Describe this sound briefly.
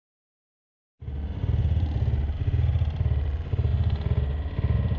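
Ducati V-twin motorcycle engine idling steadily while the bike stands still.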